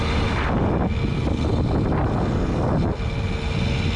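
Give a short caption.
Babetta 210 moped's small two-stroke single-cylinder engine running at a steady cruising speed, a constant buzzing drone under heavy wind rush on the microphone.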